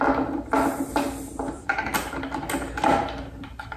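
Light, scattered clicks and taps of small metal parts, screws and a bit, being handled by hand at a motorcycle handlebar control housing, about one or two clicks a second, the sharpest about three seconds in.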